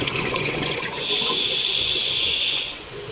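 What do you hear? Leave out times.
A scuba diver breathing through a regulator underwater.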